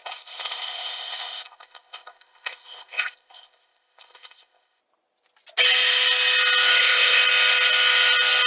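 Bench milling machine starting about five and a half seconds in and running steadily: a loud whine with several steady tones over a hiss, its end mill set to take a light finishing skim off the top edge of a metal plate clamped in the vise. Before it, a short hiss and a few clicks and knocks.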